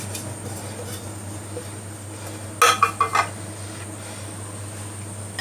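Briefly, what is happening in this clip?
Round aluminium cake pan being greased with oil by a pastry brush, with faint brushing and small ticks against the metal.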